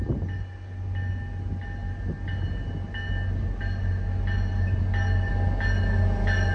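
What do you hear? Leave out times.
An MBTA commuter train's diesel locomotive approaches, its engine rumble growing louder.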